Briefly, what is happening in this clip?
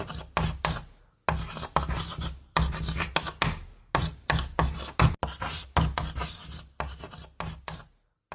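Harsh rasping, scraping strokes in quick irregular runs with short pauses, over a steady low hum.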